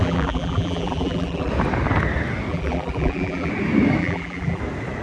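Inflatable snow raft sliding over packed snow: a steady rumbling hiss, with wind on the microphone.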